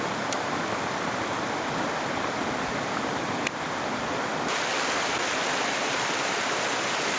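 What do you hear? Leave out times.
Steady rush of a shallow rocky stream flowing over stones.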